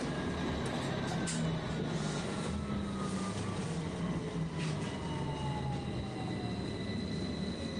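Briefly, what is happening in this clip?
Interior of an A32 tram running and slowing: a steady low drive hum, with a motor whine that falls steadily in pitch as the tram decelerates toward a stop.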